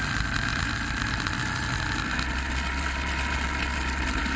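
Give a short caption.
Go-kart motor running on track, its pitch rising and falling again and again as the kart speeds up and slows, over a steady low rumble and rattle.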